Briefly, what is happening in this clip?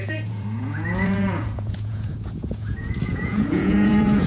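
Beef cattle mooing, several long calls one after another.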